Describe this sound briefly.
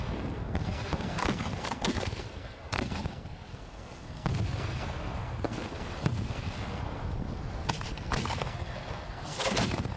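Aerial fireworks shells fired from 3-, 4- and 6-inch mortars, heard from beside the mortar racks.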